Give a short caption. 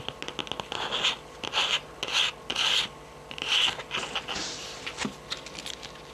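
Long fingernails tapping and scratching rapidly on a deck of tarot cards, a dense run of fine ticks.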